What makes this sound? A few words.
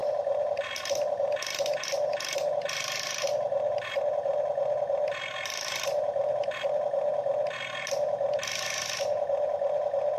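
RC excavator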